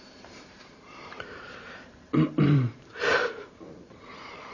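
A man makes two short voiced sounds, then a long, breathy exhale, after about two seconds of quiet room tone.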